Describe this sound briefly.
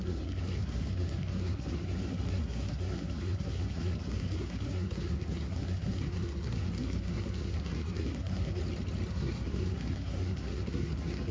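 Spartan Executive's radial engine idling steadily, a constant low drone with no change in speed.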